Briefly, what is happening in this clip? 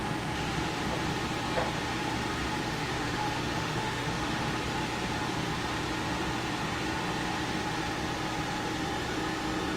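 Steady room hiss with a faint, even hum of several steady tones, as from ventilation running.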